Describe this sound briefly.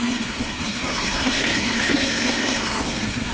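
Waste water rushing through the open channel of a drain inspection chamber while the taps run and the toilet is flushed: the wet-wipe and grease blockage has cleared and the drain is flowing.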